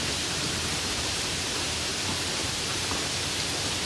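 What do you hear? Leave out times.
Steady hiss of falling, splashing water, with a few faint single-drop ticks.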